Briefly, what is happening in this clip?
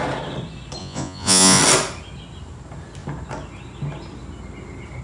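Metal clamps being handled and adjusted on a glue-up: a few short scraping rattles.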